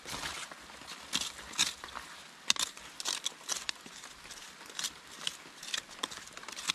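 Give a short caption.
Wooden digging stick scraping and jabbing into gritty, stony soil.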